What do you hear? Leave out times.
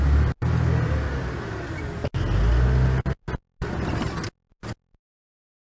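Engine of an open safari vehicle running as it drives slowly off-road along a sandy track, with a low rumble and a faint whine that rises and falls in pitch.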